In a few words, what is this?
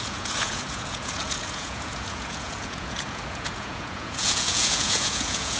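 aluminium foil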